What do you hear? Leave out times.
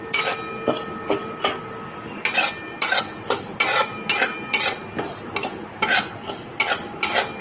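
Metal spatula scraping and stirring broken wheat (dalia) as it is dry-roasted in an empty metal kadai without oil. The grains rustle against the pan in quick repeated strokes.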